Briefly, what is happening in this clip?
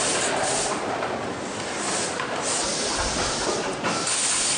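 Factory workshop background noise with several bursts of loud hissing.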